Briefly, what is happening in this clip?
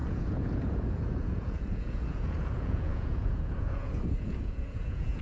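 Wind rushing over a helmet-mounted camera microphone, with mountain-bike tyres rolling fast on a hard-packed dirt jump trail.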